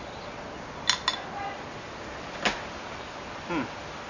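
A beer bottle and a tall weizen glass as a pour of hefeweizen is finished: a couple of light clinks about a second in and one sharp click near three seconds, over faint background hiss.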